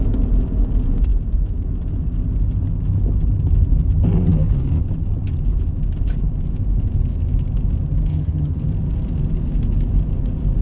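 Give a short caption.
Road noise inside a moving car: a steady low rumble of engine and tyres on wet pavement.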